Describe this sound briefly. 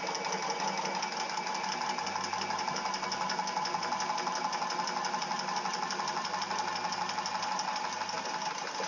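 Cordless power cutter cutting through old water-heater supply pipe.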